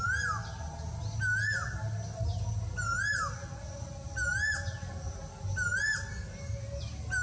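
Male Asian koel calling: one clear note that swoops up and then drops, repeated six times at a steady pace of about one every second and a half.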